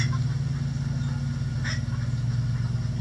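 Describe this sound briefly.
Backyard chickens giving short calls several times.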